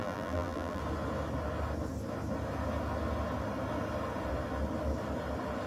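Canister gas backpacking stove burner running steadily under a pot of water that is nearly at a rolling boil.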